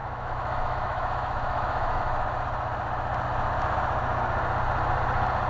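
Cabin noise of a 1959 Cessna 150 taildragger on final approach: the engine and propeller running steadily with an even rush of air.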